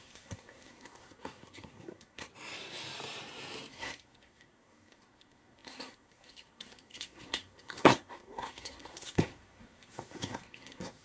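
A utility knife cutting into a taped cardboard box: packing tape and cardboard tearing and crinkling, with a scraping stretch about two to four seconds in. Scattered sharp knocks and taps follow as the box is handled, the loudest about eight and nine seconds in.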